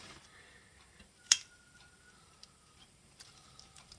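Small metal parts being handled against an aluminium motorcycle crankcase: one sharp metallic click about one and a half seconds in, with a faint brief ring after it, among a few fainter ticks.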